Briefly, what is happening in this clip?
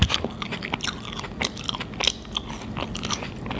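Close-miked eating: wet chewing with many sharp, crisp crunches as a celery stick and fries dipped in cheese sauce are bitten and chewed.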